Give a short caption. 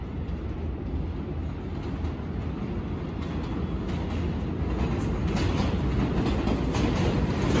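Subway work train rolling past on elevated track: a rumble of wheels on rail that grows steadily louder.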